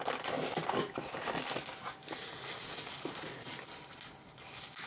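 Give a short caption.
Bubble wrap crinkling and crackling as it is pulled and worked open by hand to free a packaged model car.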